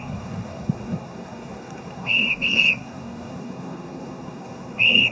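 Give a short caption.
A whistle blown in pairs of short arched notes.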